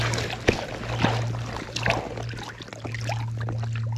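Water splashing and dripping close by, as a freshly netted rainbow trout is handled in the landing net, with scattered small knocks and one sharp click about a second in. A steady low hum runs underneath.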